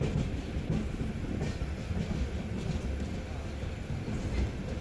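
Passenger train coach running on the rails: a steady low rumble of wheels on track, with a few sharp knocks as the wheels pass over rail joints in the first second.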